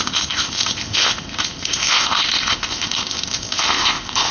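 Foil baseball-card pack wrappers crinkling and tearing as packs are ripped open by hand, in irregular crackles with a louder rip about two seconds in.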